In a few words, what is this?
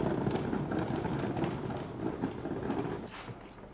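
wheelie bin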